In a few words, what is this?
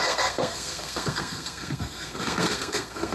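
handling noise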